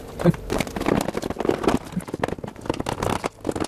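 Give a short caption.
Hands-on workshop noise: irregular clicks, scrapes and rattles as a brake caliper and a plastic front wheel-arch liner are handled and fitted.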